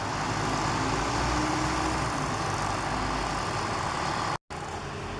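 Steady background rumble like distant traffic or engines, with a faint low hum during the first few seconds. The sound drops out completely for a split second about four and a half seconds in.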